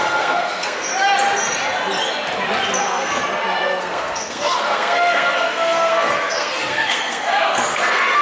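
Basketball bouncing on a hardwood gym floor during play, with players, coaches and spectators shouting over one another, echoing in the large gym.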